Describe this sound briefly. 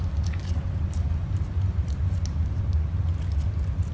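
German Shepherd licking and chewing a chunk of raw steak: scattered wet smacks and clicks, over a steady low rumble.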